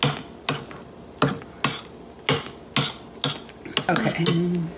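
Metal spoon clinking against a glass mixing bowl while working whipped dalgona coffee foam: a run of short, sharp knocks, about two a second.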